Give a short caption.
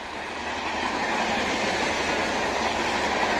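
Express passenger train of red-and-grey coaches behind a WAP-4 electric locomotive running through at speed.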